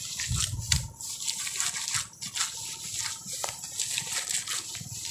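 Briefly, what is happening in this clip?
Wet mud squelching and dripping as mats of rice seedlings are cut loose from a muddy seedbed with a blade and pried out by hand.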